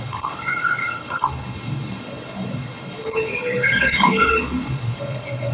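Four sharp computer mouse clicks: two about a second apart, then two more about two seconds later, less than a second apart.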